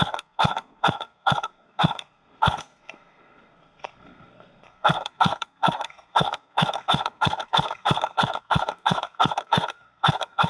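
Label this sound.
airsoft gun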